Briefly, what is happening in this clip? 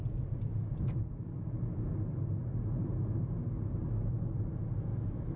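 Car cabin noise from inside a moving car.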